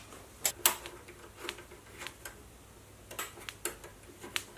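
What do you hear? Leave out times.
Metal-on-metal clicks and clinks of a steel carriage stop being fitted onto a mini lathe's bed and locked with a hex key in its cap screw.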